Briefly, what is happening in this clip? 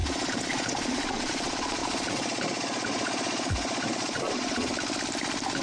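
Small motor of a miniature toy crusher running with a rapid, steady chugging rhythm as it grinds green grapes.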